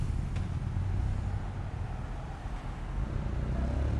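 City street traffic: a steady low rumble of cars on the road.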